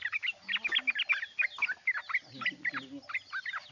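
Male yellow-vented bulbul singing a fast, unbroken chattering run of short, sharp downward-slurred notes, about six a second.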